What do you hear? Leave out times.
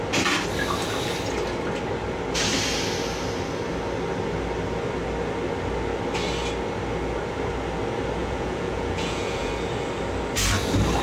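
Steady running noise of an M7 commuter railcar heard inside its restroom: a low hum under an even rush.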